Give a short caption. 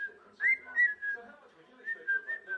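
Cockatiel chattering and whistling: a run of warbling whistled notes broken by several loud, sharp chirps.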